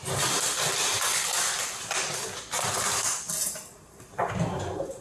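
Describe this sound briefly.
Irregular rustling and knocking as a fabric tote bag is handled and items are taken from the fridge and packed into it, in about half a dozen short bursts with quiet gaps between.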